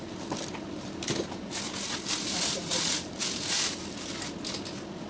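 Packaging rustling and crinkling in irregular bursts as a boxed studio microphone kit is unpacked by hand, loudest about three and a half seconds in.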